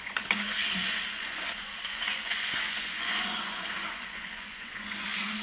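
Ice hockey skates scraping and carving on the ice, with sharp clacks of sticks and puck scattered through, over a steady low hum.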